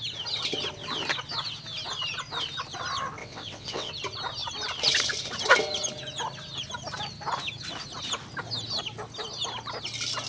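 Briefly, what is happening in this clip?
A flock of chickens clucking and calling, many short high-pitched calls overlapping without pause.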